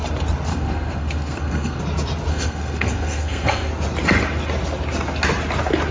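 An XL American Bully dam in labor shifting and licking in a plastic whelping pool. Soft scattered clicks and rustles grow more frequent from about three seconds in, over a low steady hum.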